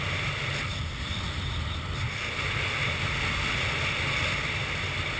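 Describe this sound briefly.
Wind rushing steadily over the camera microphone as a speed wing glides down fast in flight.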